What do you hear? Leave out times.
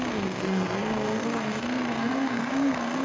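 Turbocharged diesel pickup engine revving up under full load while pulling a sled.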